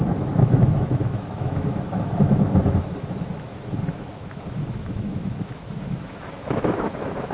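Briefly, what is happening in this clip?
Thunderstorm: steady rain with rolling thunder rumbles.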